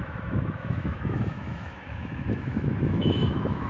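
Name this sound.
wind noise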